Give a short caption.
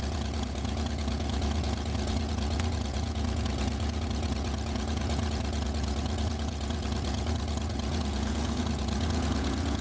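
Dragster engine idling steadily, heard from the on-board camera in the cockpit.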